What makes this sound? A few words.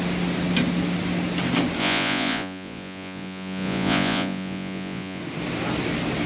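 drill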